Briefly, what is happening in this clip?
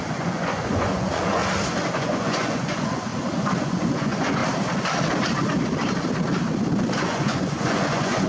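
Hydraulic excavator with a demolition grapple tearing down a building: its diesel engine running under continuous crunching and clattering of metal and debris, with many sharp knocks.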